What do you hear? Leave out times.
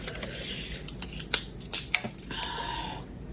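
Close-up eating sounds of braised pork on the bone being bitten and chewed, with many short wet mouth clicks and smacks throughout.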